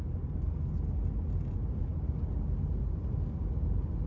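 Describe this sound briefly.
Car driving along a road: a low, steady rumble of engine and tyre noise that grows gradually louder as the car gathers speed.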